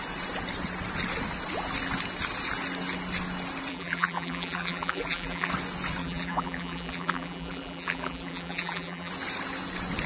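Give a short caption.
Water on a rain-flooded road: a steady wash of water noise with scattered light ticks and splashes, under a low steady hum that breaks off and returns.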